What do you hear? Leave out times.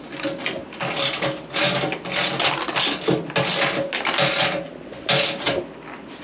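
Irregular metallic clicking and clattering of hand tools: a wrench working on bolts inside the stainless-steel drum of a chicken plucker, and loose sockets rattling in a plastic case.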